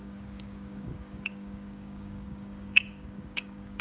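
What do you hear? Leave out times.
Small ball batted by a kitten, ticking and clattering on a hard tiled floor and against a wooden table leg: a dozen or so sharp, irregular clicks and taps.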